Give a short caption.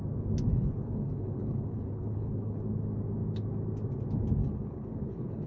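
Car cabin noise while driving: a steady low rumble of tyres and engine, with a few faint light ticks.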